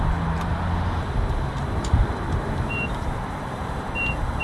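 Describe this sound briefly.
Gas pump keypad giving six short, same-pitched beeps as buttons are pressed, over a steady hum of engines and traffic.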